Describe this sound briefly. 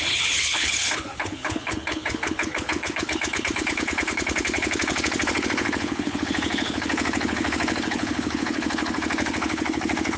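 Field Marshal 10 HP single-cylinder diesel engine of a 7.5 kVA generator set, started on its electric self-starter.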